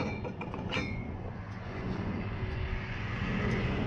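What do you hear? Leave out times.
Truck engine idling steadily, with scattered metal clanks and clinks as the steel tow-truck underlift forks, pins and hand tools are handled.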